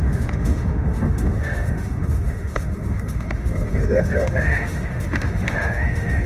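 Wind buffeting the phone's microphone, a heavy, uneven low rumble, with small clicks from handling fishing line and lures.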